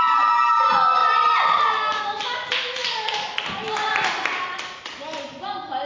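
A group of young women shriek together in one loud, held, high-pitched cry as a rock-paper-scissors round is decided. It breaks into a few seconds of hand clapping and excited voices.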